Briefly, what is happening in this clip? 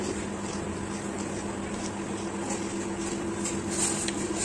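Eating by hand from a plate of rice and curry.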